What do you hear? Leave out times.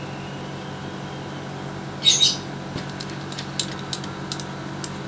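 Short, high bird chirps, a handful scattered through.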